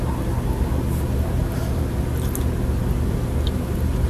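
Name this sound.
background hum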